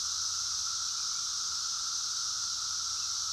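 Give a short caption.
Chorus of Brood X 17-year periodical cicadas (Magicicada).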